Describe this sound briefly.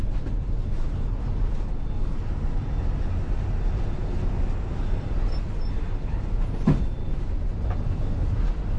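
A bus's engine and road noise heard inside the cabin while driving: a steady, loud, low rumble.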